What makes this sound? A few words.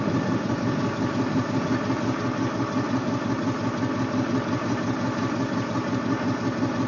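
truck engine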